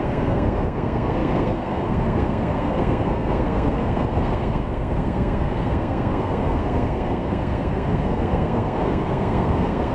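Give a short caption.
Yamaha BW's scooter riding at a steady cruising speed: a continuous rush of wind on the microphone mixed with the scooter's engine and tyre noise, even and unchanging throughout.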